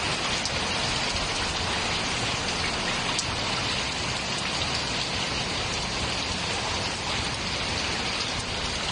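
Heavy rain falling steadily on a flat rooftop, an even rushing patter with no break.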